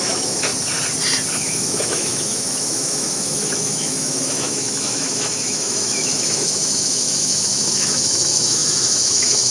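Steady, high-pitched chorus of insects, a continuous shrill hiss that grows slightly louder toward the end.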